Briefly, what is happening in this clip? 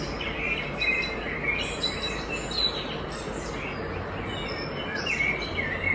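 Birds chirping repeatedly in short, scattered calls, over a steady faint hum and background hiss.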